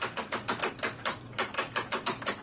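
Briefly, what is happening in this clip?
Clock mainspring winder's ratchet clicking rapidly as its hand crank winds a mainspring tight.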